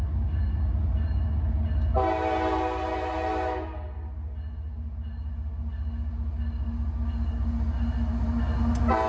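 Approaching CSX freight train's diesel locomotives rumbling, growing louder as they near. The locomotive's air horn sounds one long blast about two seconds in and starts a second blast near the end, the horn signal for a grade crossing ahead.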